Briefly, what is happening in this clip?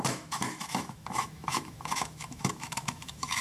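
Kitchen handling noises: a lid being twisted onto a glass jar of green juice, with irregular clicks, knocks and scraping of glassware and dishes.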